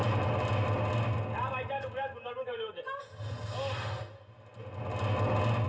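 Actors' voices coming through a stage loudspeaker system, laid over a loud, steady low rumble that eases off briefly a little past the middle.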